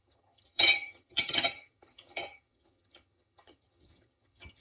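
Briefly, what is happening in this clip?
Close-miked eating and food-handling sounds: soft chewing with a few short, sharp scrapes and clatters as grilled beef liver on a bamboo skewer and a pinch of sticky rice are picked up by hand.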